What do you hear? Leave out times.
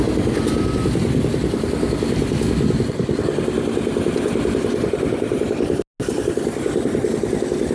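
An engine idling steadily with a low, rapid pulsing rumble.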